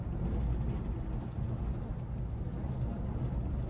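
Steady low rumble of a Scania coach on the move: engine and road noise, even and unbroken.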